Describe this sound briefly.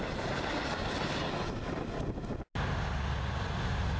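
Freight wagons rolling past with steady rail noise and wheel clatter.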